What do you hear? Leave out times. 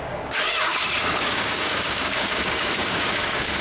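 The 440 cubic-inch V8 of a 1970 Plymouth Superbird running with a steady rumble.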